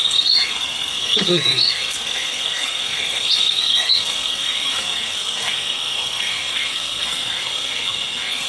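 Forest insects droning steadily at a high pitch, with short rising chirped calls at the start, about one and a half seconds in, and about four seconds in.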